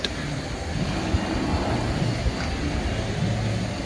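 Outdoor ambience: a steady low rumble with faint distant voices.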